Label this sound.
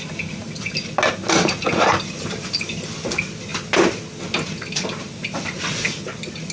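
coffee maker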